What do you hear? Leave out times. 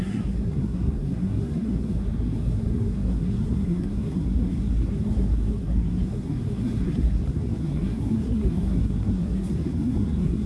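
Cabin noise inside a Boeing 737 on final approach with flaps extended: a steady low rumble of airflow and CFM56 turbofan engines, with faint steady engine tones above it.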